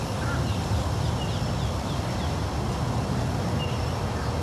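Outdoor ambience: a steady low rumble, with small birds chirping faintly a few times.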